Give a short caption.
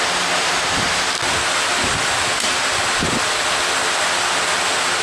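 Steady rushing workshop background noise.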